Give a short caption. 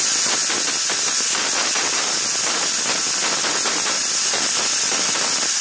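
Handheld angle grinder running steadily while a thin sliver of bone is ground against its spinning disc to shape a needle, giving a steady high hiss.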